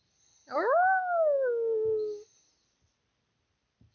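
A small long-haired dog gives one howl of under two seconds, its pitch leaping up at the start and then sliding slowly down.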